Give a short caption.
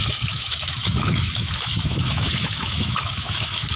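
Two bullocks wading and hauling a wooden plough through flooded mud: uneven splashing of hooves and ploughshare in water and mud.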